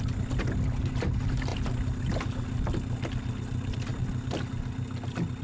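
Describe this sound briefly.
Small outboard motor on an aluminium fishing boat running at low speed, a steady low hum, with irregular light knocks on top; the sound slowly fades out.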